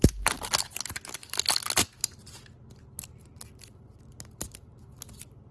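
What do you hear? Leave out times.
Soo Mini LOL Surprise toy packaging being handled and torn open.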